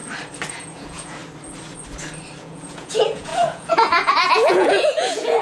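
A person laughing, loud and high-pitched, starting about two and a half seconds in, after a quieter stretch with a few faint knocks.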